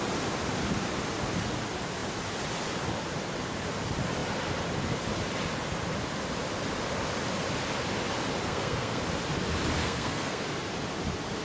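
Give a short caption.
Ocean surf breaking and washing over layered limestone rocks: a steady rushing sound that swells now and then as larger waves come in.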